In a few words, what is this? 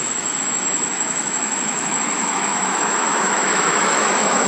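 background noise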